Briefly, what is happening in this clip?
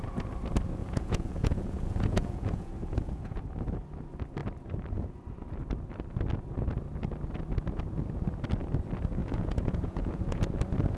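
Mazda MX-5 race car's four-cylinder engine under throttle, heard from inside the cockpit.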